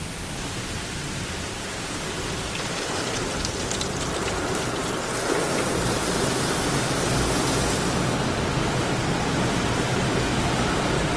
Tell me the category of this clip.
Sound effects > Other mechanisms, engines, machines